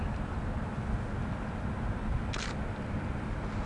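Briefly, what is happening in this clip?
Steady low rumble of road ambience as a police cruiser rolls slowly toward the microphone ahead of the lead runners. A few sharp clicks and brief high chirps sound over it.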